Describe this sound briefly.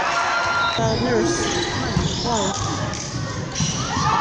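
Live volleyball play in a reverberant sports hall: players shouting and calling through the rallies, the ball struck with sharp knocks, and a few short shoe squeaks on the court floor.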